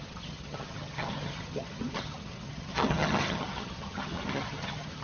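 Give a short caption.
Hippopotamus wading into a pool with its muzzle in the water, water sloshing and splashing around its head.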